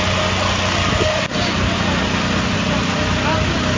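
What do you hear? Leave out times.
Fire engine's diesel engine running steadily, a constant low hum with no change in pitch.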